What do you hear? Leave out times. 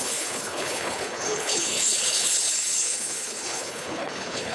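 Loaded coal hopper cars rolling past close by, their wheels rumbling on the rails, with high wheel squeals that come and go several times.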